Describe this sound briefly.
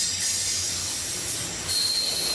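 Freight train cars rolling past with a steady low rumble, and high-pitched wheel squeal that comes and goes throughout.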